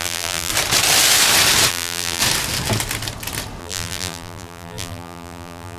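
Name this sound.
plastic bag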